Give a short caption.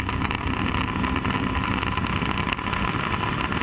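Bandolero race car's single-cylinder Briggs & Stratton engine running hard and steady at speed, heard from inside the open cockpit, with a constant high tone over it.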